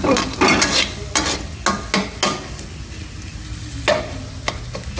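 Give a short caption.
Chopped aromatics sizzling in oil in a metal wok while a metal spatula scrapes and clinks against the pan.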